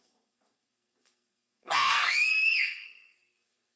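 Near quiet at first, then about two seconds in a sudden, loud, high-pitched scream of fright from someone jump-scared, its pitch sweeping up and held for about a second before trailing off.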